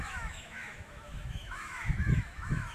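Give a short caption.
Evening chorus of many birds in a large peepal tree: crows cawing among dense chirping and trilling of smaller birds. A few low rumbles come and go.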